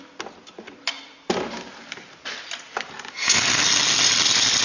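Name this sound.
impact wrench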